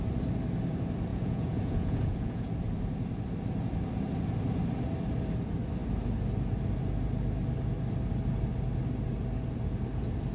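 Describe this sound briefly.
Steady road and engine noise of a car driving along a highway, heard from inside the cabin.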